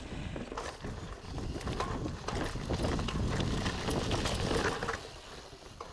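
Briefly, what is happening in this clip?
Mountain bike ridden over rocky, leaf-covered singletrack, heard from a handlebar-mounted camera: tyres rolling over dirt and rocks with many sharp clicks and knocks as the bike jolts, and wind rumbling on the microphone.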